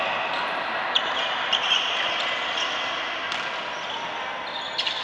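Badminton rackets striking shuttlecocks: several sharp hits over the steady background noise of play on neighbouring courts.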